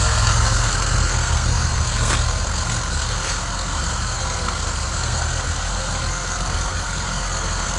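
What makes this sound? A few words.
truck engine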